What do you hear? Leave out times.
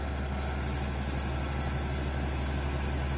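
Caterpillar D6G crawler bulldozer's diesel engine running steadily as it pushes wet soil with its blade, a deep low hum over an even mechanical noise.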